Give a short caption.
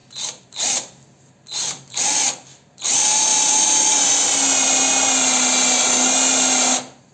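Cordless drill driving screws into pine boards: a series of short spurts and longer whirring runs, the motor's pitch dropping slightly during the longer runs as the screws are driven home.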